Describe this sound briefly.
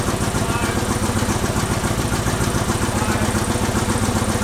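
Twin-turbo 408 LS V8 idling steadily, with a fast, even pulse.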